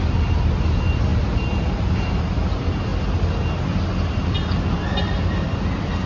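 City street traffic: a steady low rumble of vehicle engines going by, with faint short high beeps recurring every second or so.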